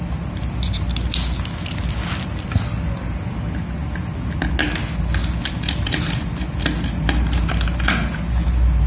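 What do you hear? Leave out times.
Light clicks and short metallic rasps of a precision screwdriver being handled and fitted with its shaft.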